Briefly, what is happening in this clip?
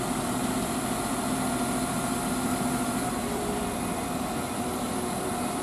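Northern Ireland Railways Class 4000 diesel multiple unit drawing into the platform and standing with its underfloor diesel engines idling: a steady hum with a thin high whine.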